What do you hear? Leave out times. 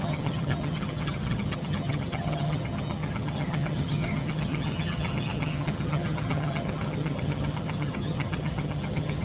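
Outdoor ambience of scattered short bird chirps and calls over a steady hiss, with a constant high-pitched whine throughout.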